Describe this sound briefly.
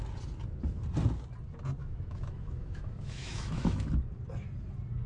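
A series of irregular knocks and clunks, with a few short scrapes, over a steady low rumble.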